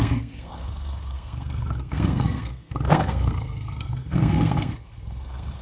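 Tiger roars, a series of short, deep roars with brief quiet gaps between them.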